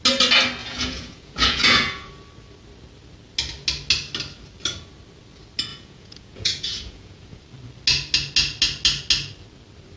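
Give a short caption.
Metal spoon clinking and scraping against a stainless steel stockpot and a metal dish as cooked potatoes and meatballs are lifted out of the broth. The clinks come in scattered clusters.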